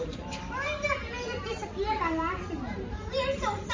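High-pitched voices talking in short phrases that swoop up and down in pitch, like children's or character voices.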